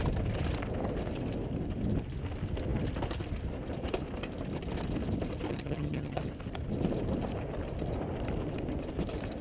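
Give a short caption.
Mountain bike ridden fast over rocky singletrack: a steady rush of wind on the microphone with tyres crunching over rocks and a constant run of sharp knocks and rattles from the bike taking the bumps.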